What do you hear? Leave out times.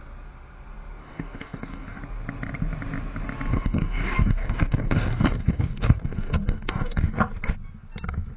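A small scooter running, with wind on the helmet microphone.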